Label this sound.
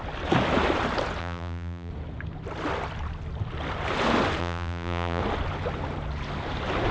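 lapping water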